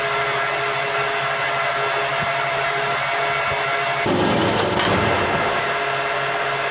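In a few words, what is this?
metal lathe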